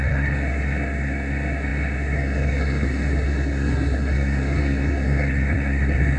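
Fire truck's diesel engine running steadily at a fast idle, a continuous low hum, while the aerial ladder is being moved.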